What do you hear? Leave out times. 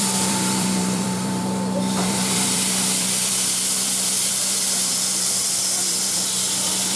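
Steam locomotive venting steam in a loud, steady hiss from around its cylinders as it moves slowly.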